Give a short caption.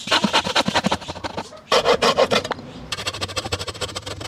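Traditional wooden bow saw cutting through a wooden board by hand, quick back-and-forth strokes in several long bursts with short pauses between.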